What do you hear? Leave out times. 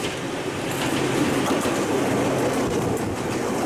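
Ohmi Railway electric train passing close by, its wheels clacking over the rail joints.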